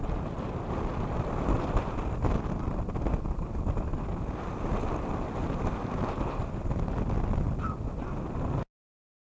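Strong wind rushing over a glider-mounted camera's microphone in flight: a loud, low, continuous rush that cuts off suddenly near the end.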